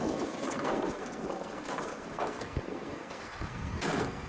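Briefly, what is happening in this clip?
Norba RL200 rear-loading refuse truck at work: its running engine and bin-lifting mechanism, with scattered metallic clanks and knocks from the lifter and bins.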